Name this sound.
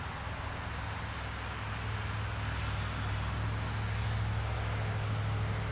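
vehicle engine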